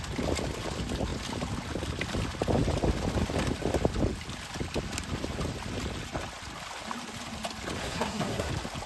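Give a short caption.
Many live fish thrashing and splashing in shallow water crowded inside a net.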